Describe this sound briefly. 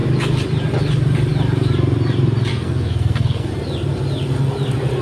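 Handheld sparkler fizzing.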